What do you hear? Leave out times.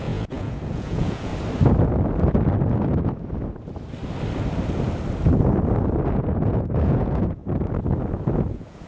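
Strong wind buffeting the microphone in gusts, with a few brief lulls, over the rush of a rough, wind-whipped sea.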